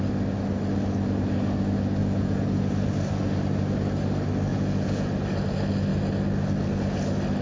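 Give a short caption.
Large bulk carrier's engine running as the ship passes: a deep, steady drone of several low hums held at one pitch.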